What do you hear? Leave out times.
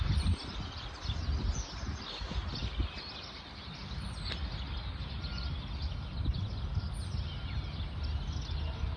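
Wind rumbling unevenly on a phone's microphone while riding along a park path, with a few faint high bird chirps.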